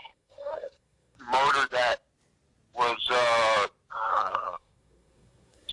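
A man's hesitant speech: drawn-out filler sounds and halting words, with pauses between them.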